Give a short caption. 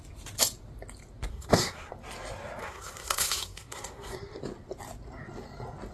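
Close-up biting and chewing of a chicken wing: crunching crackles of the coating as teeth go in.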